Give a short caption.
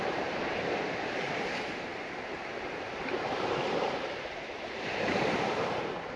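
Small sea waves breaking and washing up a shallow sandy beach.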